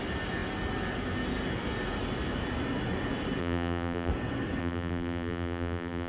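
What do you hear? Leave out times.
A ČD class 640 RegioPanter electric multiple unit standing at a platform.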